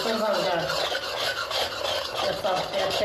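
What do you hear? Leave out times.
Spatula scraping rapidly against a cooking pan while stirring, a dense run of rasping strokes.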